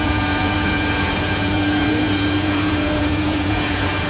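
Holztek CNC hinge-boring and lock-mortising machine running, a steady whine and hum from its spindle head and dust extraction.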